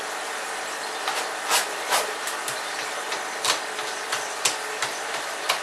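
Cat scratching and digging in the litter inside an enclosed top-entry litter box: a string of short, irregular scratchy scrapes, about nine of them, in the middle of the stretch.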